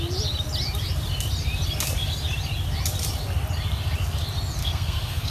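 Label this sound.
bird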